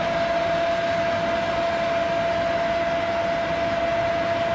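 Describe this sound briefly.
American Pacemaker engine lathe's geared headstock running with a steady gear whine.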